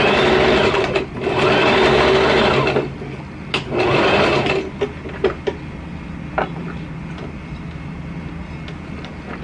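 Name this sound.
sewing machine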